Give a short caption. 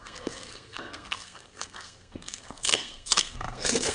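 Close-up eating sounds: a person biting and chewing food by mouth.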